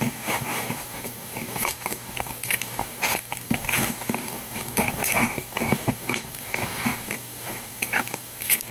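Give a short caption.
Irregular light plastic clicks and taps from a wireless mini keyboard's buttons and touchpad being worked, over a faint steady hum.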